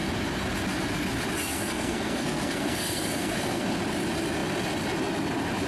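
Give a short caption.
Freight cars of a Norfolk Southern train, tank cars and boxcars, rolling steadily past: a loud, continuous rumble and clatter of steel wheels on the rail. A faint thin wheel squeal rides over it.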